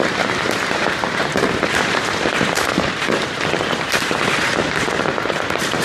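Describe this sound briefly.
Many fireworks and firecrackers going off at once across a city: a dense, unbroken crackle of pops and bangs with no pause.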